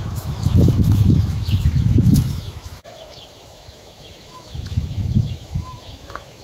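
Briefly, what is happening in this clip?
Handling noise of plastic drip-irrigation tubing being fitted along a wire-mesh cage: scattered light clicks and rustles, with irregular bouts of low rumble.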